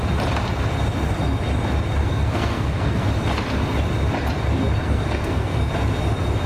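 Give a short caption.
Empty Pakistan Railways passenger coaches rolling slowly past on their steel wheels. There is a steady heavy rumble with irregular clicks as the wheels cross rail joints, and a thin steady high tone above it.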